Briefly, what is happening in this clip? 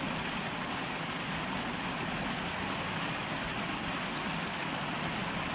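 Tenryū Hamanako Railroad single-car diesel railcar running at a steady speed: an even low rumble under a constant hiss, with no change in level.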